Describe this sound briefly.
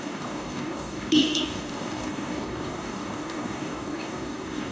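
Broth simmering steadily in an electric hot pot, a low bubbling hiss.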